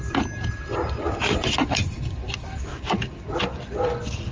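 Plastic clicks and snaps as a forked trim-removal pry tool levers a push-pin retainer out of a Dodge Challenger's plastic windshield-wiper cowl grille. About seven sharp clicks: one just after the start, a quick run of four in the middle, then two more.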